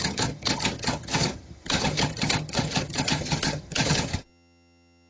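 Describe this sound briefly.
Typewriter typing.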